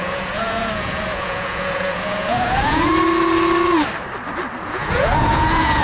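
Brushless motors of an Armattan Marmotte 5-inch FPV quadcopter (Xing 2450 kV motors on 4S) whining with the throttle: steady at first, pitch rising sharply about two and a half seconds in and held, dropping back and quieter about a second later, then rising again about five seconds in. A low rush of wind runs under the whine, heaviest during the second burst.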